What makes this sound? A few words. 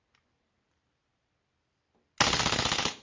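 airsoft pistol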